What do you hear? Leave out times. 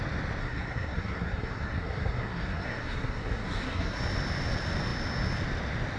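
Rushing wind over the onboard keychain camera's microphone of a Cularis RC glider in gliding flight, steady and loud.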